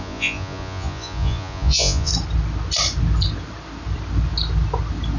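Wet mouth clicks and smacks of someone chewing soft durian flesh, a scatter of small clicks with two sharper ones about a second apart midway.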